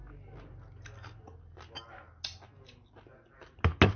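Close-up chewing of sea grapes (Caulerpa seaweed), many small wet clicks and pops in the mouth. Near the end come three loud knocks.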